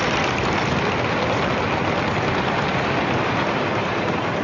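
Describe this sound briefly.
Gauge 1 model train, a Great Central locomotive with coaches, running past on the track.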